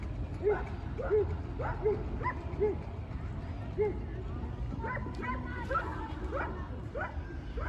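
A dog barking repeatedly in short barks, roughly one or two a second, with people talking in the background.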